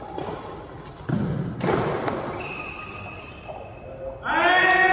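A few thuds and knocks with a short high squeak, then a loud drawn-out voice held on one pitch from about four and a half seconds in.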